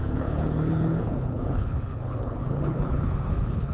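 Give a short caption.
Motor scooter engine running while the scooter is ridden along the road, its pitch shifting a little with the throttle.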